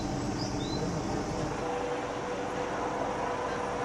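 Steady hum of running engines and machinery, with two short high chirps in the first second.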